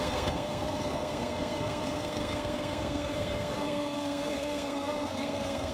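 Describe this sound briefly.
Small two-stroke gas engine of a motorized bicycle running while being ridden.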